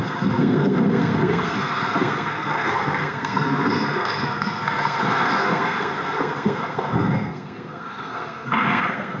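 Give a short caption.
A documentary's soundtrack heard through a hall's loudspeakers: wind and water at a lakeshore, uneven and gusty.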